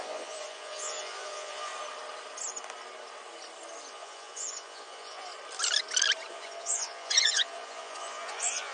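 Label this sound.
bird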